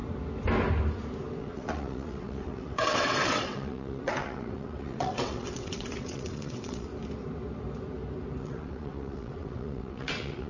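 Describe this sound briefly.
Thermomix stainless steel mixing bowl clanking against a ceramic bowl as cooked mince is tipped out of it.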